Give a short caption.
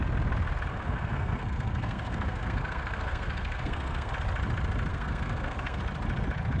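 Tractor engine running steadily at a low rumble while the tractor drives across rough hillside.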